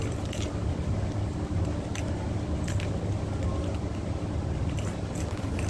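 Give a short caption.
Irregular light plastic clicks and knocks as a kitten bats at a plastic ball-track cat toy and the ball rattles in its track.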